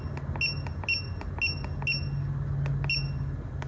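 Handheld OBD2 scan tool beeping at each press of its arrow key while scrolling a menu: about ten short high beeps, irregularly spaced, over a faint low steady hum.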